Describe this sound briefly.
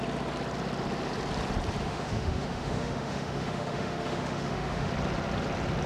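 Motor launch's engine running steadily under way, with water washing past the hull and wind buffeting the microphone.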